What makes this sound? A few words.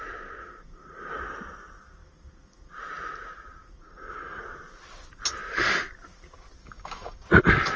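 breathing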